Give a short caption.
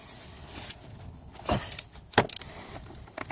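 Light metallic clinks and scrapes of timing-belt parts being handled: the crankshaft timing sprocket slid off its shaft and an idler pulley worked on by hand.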